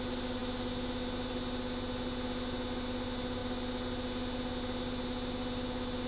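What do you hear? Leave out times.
Front-loading washing machine spinning its drum at a constant high speed: a steady hum with a fixed-pitch whine from the motor, unchanging throughout.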